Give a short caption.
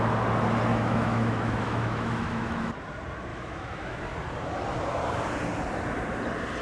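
JR West 223 series electric train at a station platform.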